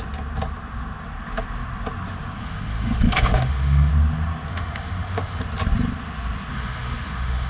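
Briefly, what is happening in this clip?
Irregular taps, knocks and scratches from a blue tit moving about and pecking at the feeding station inside a wooden birdhouse. Under them runs a faint steady hum.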